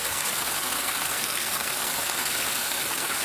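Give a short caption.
Heavy rain pouring steadily, a dense even hiss of water splashing on gravel and grass.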